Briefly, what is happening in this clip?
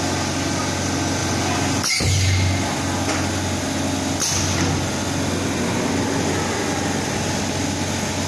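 High-frequency PVC welding machine running with a steady hum and hiss.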